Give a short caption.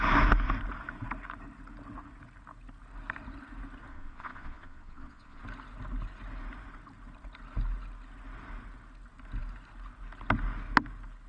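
Kayak moving on a river: water splashing and sloshing along the hull with paddle strokes, over a low rumble.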